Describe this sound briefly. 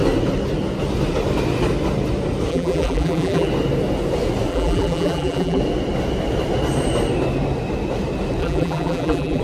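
R142 subway train running along the platform, its steel wheels rumbling on the rails with a thin high wheel squeal.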